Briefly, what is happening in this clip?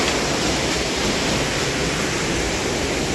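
Steady rushing of a fast mountain river.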